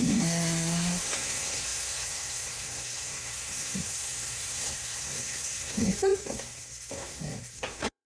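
Flourless protein pancake batter sizzling in a hot frying pan as it is scraped in from a bowl with a silicone spatula. A few knocks of the bowl and spatula come near the end, and the sound cuts off abruptly just before the end.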